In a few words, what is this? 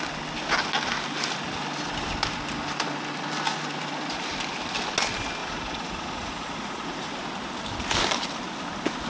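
snapping stems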